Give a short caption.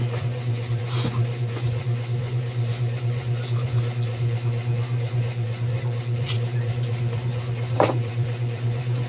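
A steady low motor hum from a fan or appliance runs throughout.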